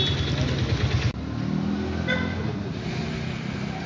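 A motor vehicle engine running with an even pulse, then cutting off abruptly about a second in. After it comes a quieter street background with low voices.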